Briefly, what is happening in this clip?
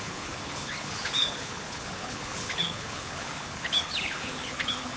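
Budgerigars chirping: short, high, scattered chirps, a few in quick pairs, over a steady faint hiss.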